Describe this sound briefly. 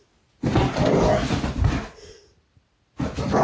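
A Staffordshire bull terrier puppy and a young American Staffordshire terrier vocalising in two drawn-out bursts.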